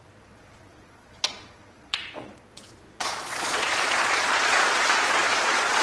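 Three sharp clicks over about a second and a half, then a snooker crowd applauding steadily from about halfway through.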